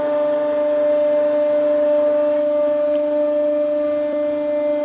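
Hydraulic press pump whining at one steady pitch while the ram comes down and crushes a group of wax pillar candles, with a few faint cracks under the whine.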